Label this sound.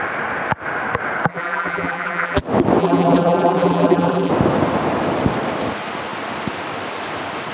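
rain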